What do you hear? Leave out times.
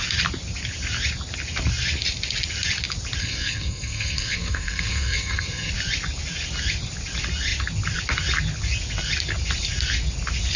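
A cat eating tuna from a dish: faint, irregular small clicks and smacks of chewing and licking.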